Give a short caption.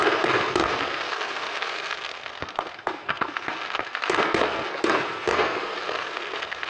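Aerial fireworks display: shells launching and bursting, many sharp bangs in quick succession over a continuous rushing noise.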